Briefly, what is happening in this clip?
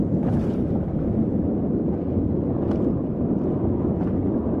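Twin Mercury Racing 900SC supercharged V8s of a 42-foot MTI catamaran making a flyby at about 115 mph. The first stretch is a low, noisy rumble.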